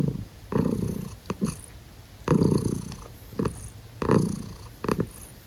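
Domestic cat purring close up, in steady swells a little under a second apart, as it is stroked on the head; a contented purr.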